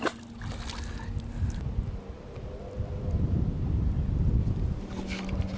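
Wind buffeting the microphone, an uneven low rumble, with one brief sharp sound just after the start and a faint steady low hum at times.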